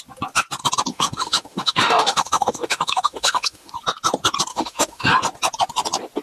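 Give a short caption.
Close-miked chewing of raw red chili peppers and garlic: a dense run of crunches, wet mouth sounds and heavy breaths.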